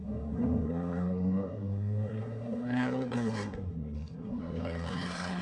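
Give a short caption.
Car engine accelerating, its pitch climbing.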